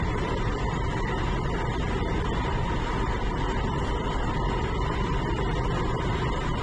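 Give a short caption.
MTR Tuen Ma line IKK-Train running at steady speed, heard from inside the car: a loud, even rumble of wheels on rail with a steady high hum over it.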